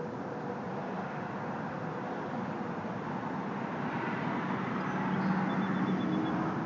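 Passing road traffic: a steady rush of tyre and engine noise that swells a little around five and a half seconds in, then fades out near the end.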